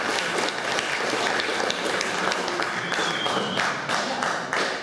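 Audience applauding in a hall: many hands clapping at once, dying away near the end.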